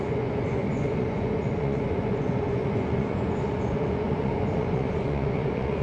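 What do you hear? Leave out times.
Singapore MRT subway train running through a tunnel, heard from inside the carriage: a loud, steady rumble of wheels on track with a constant hum underneath.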